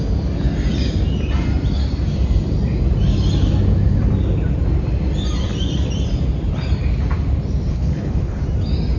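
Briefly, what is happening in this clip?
Bird-park ambience: a steady low background rumble with scattered short bird calls.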